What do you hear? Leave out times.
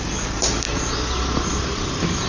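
Outdoor park ambience: a steady low hum with a faint high chirp repeating evenly, broken by five sharp clicks, two of them in quick pairs.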